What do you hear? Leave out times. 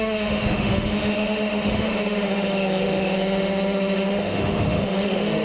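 DJI Phantom quadcopter's motors and propellers whirring steadily, heard close up from its onboard camera, the pitch shifting a little as it manoeuvres.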